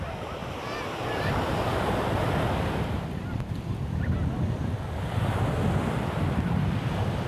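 Small waves breaking and washing up a sandy beach in a steady rush, with wind buffeting the microphone in a low rumble.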